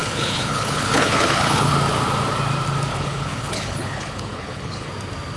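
A motor vehicle's engine running steadily, with a brief louder swell of noise about one and a half seconds in.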